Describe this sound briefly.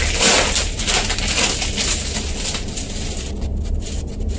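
Soft rustling and light handling noises from a cheese slice being handled and laid on a filled tortilla wrap.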